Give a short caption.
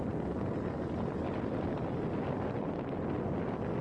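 Motorbike engine running steadily on a steep uphill climb, mixed with steady wind buffeting the microphone.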